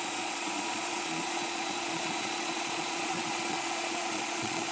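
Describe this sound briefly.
Paul Mixi 2000 motor unit running with no attachment, a loud, steady whine at low speed.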